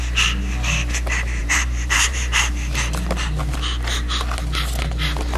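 Baby panting close to the microphone, short quick breaths about three a second, over a steady low hum.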